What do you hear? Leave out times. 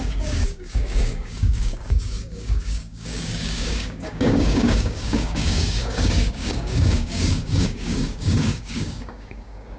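Paintbrush stroking paint onto a panelled door.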